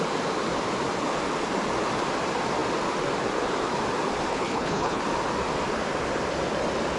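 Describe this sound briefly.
Shallow stream rushing steadily over rocks in a riffle.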